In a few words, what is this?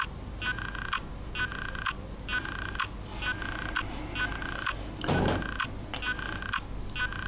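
ticking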